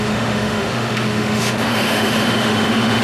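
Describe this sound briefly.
Steady hum of a room heater running, made of several held tones.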